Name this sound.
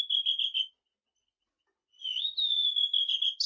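songbird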